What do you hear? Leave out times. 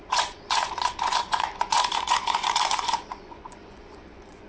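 Clear plastic shrink-wrap crinkling and tearing as gloved hands peel it off a small plastic candy toy, in several bursts of crackling.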